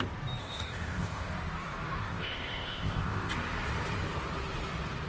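Busy street ambience: a steady low rumble of passing traffic, with a couple of sharp clicks.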